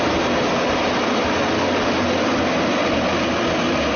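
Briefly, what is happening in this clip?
Heavy diesel tractor-trailer engines working hard on a steep climb.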